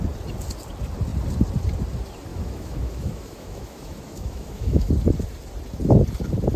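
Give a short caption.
Low wind rumble on the microphone.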